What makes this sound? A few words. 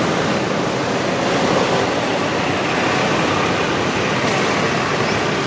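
ambient noise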